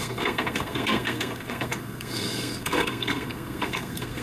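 Irregular clicks and taps of a screwdriver and small parts against the plastic chassis of an HP DeskJet 2130 printer, as a small metal screw holding the carriage motor is taken out. There is a sharp click at the very start, a few more spread through, and a brief scraping hiss about halfway.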